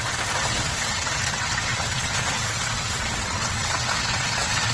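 Lobster tails and sliced garlic sizzling in hot oil in a wok, a steady frying hiss.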